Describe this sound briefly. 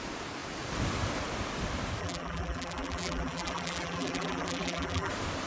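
Sea surf breaking on a rocky shore.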